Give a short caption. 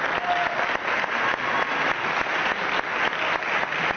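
Audience applauding steadily after a choral performance, with voices calling out from the crowd among the clapping.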